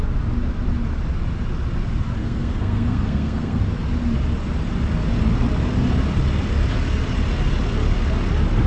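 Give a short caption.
City street traffic: a steady rumble of car engines and tyres, with several vehicles passing close by that swell and fade.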